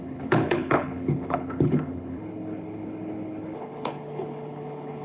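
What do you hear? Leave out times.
Metal spoon clinking and tapping against a stainless steel mixing bowl as sauce is stirred together, a handful of sharp clinks and clicks, over a steady low hum.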